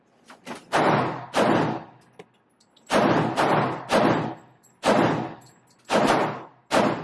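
AR-15 pistol-caliber carbine in .45 ACP, fed from a 1911 magazine, fired shot after shot: about eight sharp gunshots at uneven spacing, each with a short echo off the range walls.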